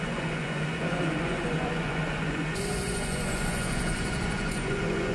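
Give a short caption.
Small manual lathe running, its spindle and drive giving a steady mechanical hum with a low tone while an aluminum part spins in the chuck. The sound shifts abruptly a few times.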